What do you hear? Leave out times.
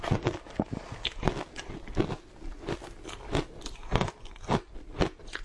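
Frozen shaved ice being bitten and chewed close to a clip-on microphone.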